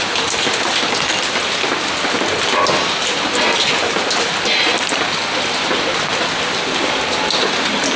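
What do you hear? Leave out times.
Rain falling, a steady hiss of many small drop ticks.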